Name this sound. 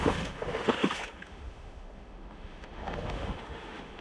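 wading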